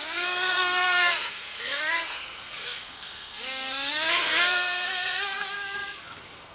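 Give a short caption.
HPI Rush Evo nitro RC truggy's two-stroke glow engine revving up and down in repeated bursts as the truck races around, its high-pitched tone rising, holding and dropping away.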